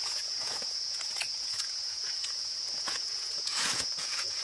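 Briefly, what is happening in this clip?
Steady high-pitched insect chorus, with scattered sharp clicks and knocks.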